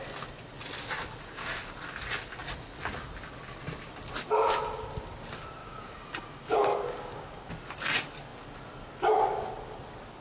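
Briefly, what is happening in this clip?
A dog barking.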